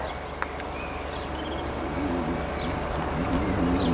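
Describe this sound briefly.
Small birds chirping, with scattered short high calls, over a faint steady low rumble.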